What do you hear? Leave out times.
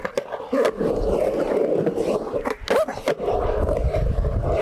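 Skateboard wheels rolling steadily over concrete.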